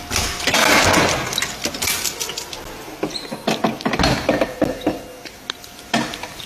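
A key turning in the lock of a wooden door and the door being opened, with scattered clicks and knocks from the lock and latch. The loudest is a short rustling burst about half a second in, and there is a heavier knock past the middle.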